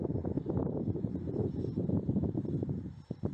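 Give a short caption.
The 90mm electric ducted fan of a radio-controlled Fouga Magister model jet in flight: a thin high whine that drifts up and down in pitch over a steady rush of noise.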